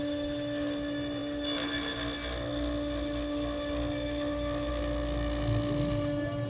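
CNC router spindle running at a steady 18,000 rpm with a steady whine, its bit cutting into end-grain larch with a continuous noisy chewing sound over a low rumble.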